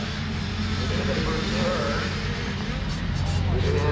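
A pack of small youth motocross bikes racing together, their engines revving and rising and falling in pitch, over a steady low drone.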